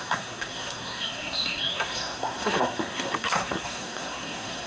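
A few sharp metal clicks and knocks from hand tools working on the old cast-iron jointer's nuts and bolts, the loudest about three and a half seconds in. Birds chirp in the background between about one and two and a half seconds in.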